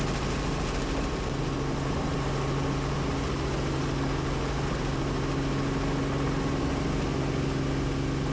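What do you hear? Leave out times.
Helicopter engine and rotor running steadily, a constant low hum over a broad rushing noise.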